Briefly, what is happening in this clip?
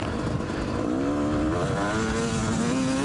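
Yamaha YZ250 two-stroke single-cylinder engine revving as the bike is ridden around a motocross track, its pitch climbing and dropping as the rider works the throttle.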